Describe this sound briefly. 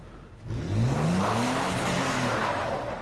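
Car engine running at low revs.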